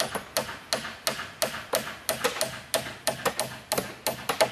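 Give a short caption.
Hammering on bamboo framing.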